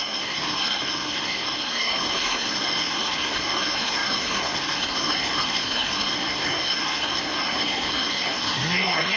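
KitchenAid bowl-lift stand mixer running steadily at mixing speed, its flat beater working thick peanut butter cookie batter in a steel bowl: an even motor and gear whir with a steady high whine.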